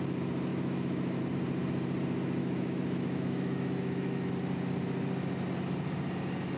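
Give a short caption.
A large engine running steadily in an engine room: a loud, constant drone of low tones over a steady mechanical noise.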